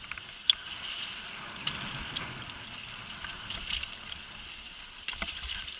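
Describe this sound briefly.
Downhill mountain bike running over a dirt singletrack: tyre noise and the bike rattling over bumps, with wind on the microphone.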